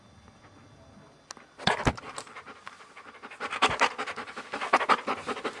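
Dog panting right at the microphone, quick rapid breaths starting about one and a half seconds in.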